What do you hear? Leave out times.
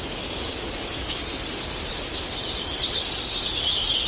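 A chorus of small birds chirping and singing continuously, with quick repeated high chirps over a steady low rumble.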